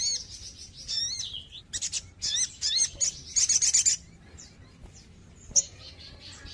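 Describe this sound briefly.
A sogok ontong sunbird singing: rapid, high, sharp chirps and fast trills, delivered in bursts with short pauses between them.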